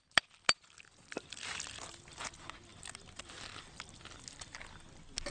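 Five sharp, ringing knocks about a third of a second apart, then a knife blade cutting down through a green jackfruit's thick rind and pulp: an uneven crackling rasp with small snaps.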